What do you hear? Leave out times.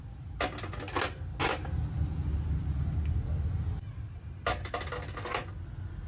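Homemade door bolt worked by a bicycle sprocket and chain, turned by hand: sharp metallic clicks and rattles in a few clusters as the sprocket turns and the bolt slides. A steady low hum runs underneath.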